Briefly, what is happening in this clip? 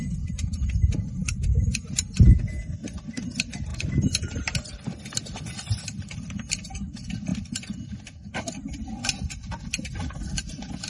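Goats being sheared by hand: frequent sharp snips and clicks over a steady low wind rumble on the microphone.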